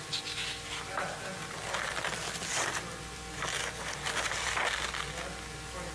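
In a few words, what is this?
rustling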